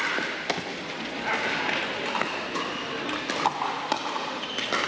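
Pickleball paddles striking the hard plastic ball, with the ball bouncing on the court, in a rally: a series of sharp pops at irregular intervals over the background chatter of players.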